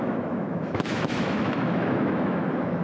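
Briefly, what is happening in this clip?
Aerial firework shells bursting.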